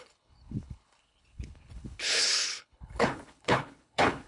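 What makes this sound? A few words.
wood smashing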